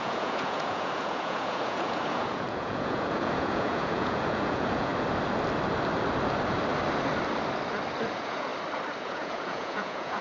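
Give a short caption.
Steady rushing of running water in rain, shifting in tone a few times, with a few faint taps standing out.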